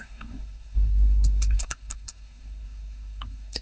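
Computer keyboard keys and mouse buttons clicking, a handful of separate sharp clicks spread over a few seconds, with a brief low hum underneath about a second in.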